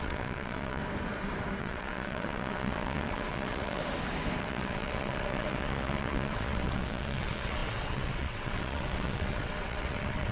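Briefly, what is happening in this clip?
Steady wind noise buffeting the microphone of a camera moving along a paved path, with tyre noise rolling on the asphalt beneath it.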